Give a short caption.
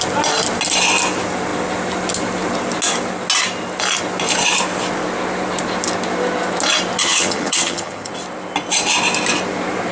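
Metal spoon scraping and clinking against a metal kadai in irregular strokes as the cooked carrot and peanut fry is scooped out of the pan.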